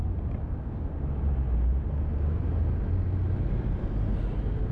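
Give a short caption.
Wind rumbling on a bicycle-mounted camera's microphone and tyre noise while riding, with motor traffic passing alongside.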